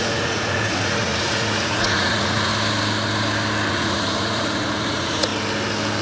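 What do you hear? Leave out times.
Engine running steadily at an unchanging pitch, with a few faint ticks over it.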